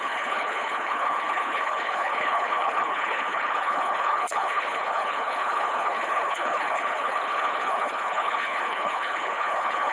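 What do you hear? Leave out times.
Honda motorcycle riding at a steady pace: continuous engine running under an even rush of wind and road noise, with a steady whine that drifts slightly in pitch.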